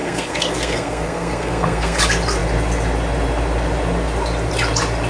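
Water dripping and lightly splashing in a plastic basin as a foot is washed by hand, a few faint drips and splashes over a steady low hum.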